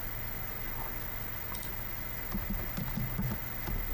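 A handful of computer keyboard keystrokes in quick succession, starting about halfway through, over faint room tone.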